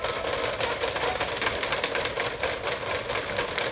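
Crowd applauding, a steady dense patter of many hands clapping.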